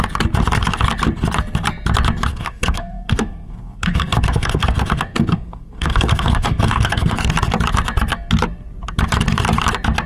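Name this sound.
clicking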